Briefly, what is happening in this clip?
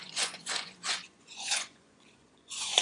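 Crunchy chewing and biting sounds.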